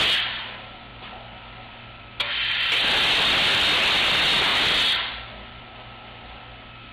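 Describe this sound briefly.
CO2 laser cutting head of a 5-axis laser cutting system cutting a formed sheet-metal part.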